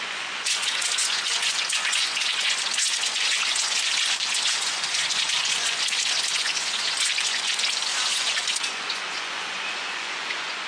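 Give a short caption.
A few sharp knife chops on a wooden cutting board over a steady hiss.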